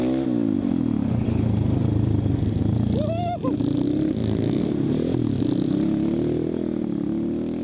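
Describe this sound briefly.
Trail motorcycle engine running under way, its pitch rising and falling with the throttle.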